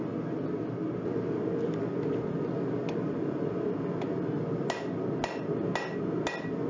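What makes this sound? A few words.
hammer on anvil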